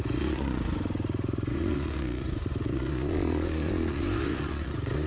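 Husqvarna enduro dirt bike engine, heard close up from the bike itself, revving and easing off several times over, its pitch rising and falling as the rider works the throttle along the trail.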